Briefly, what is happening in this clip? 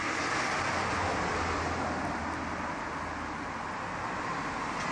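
Road traffic passing close by.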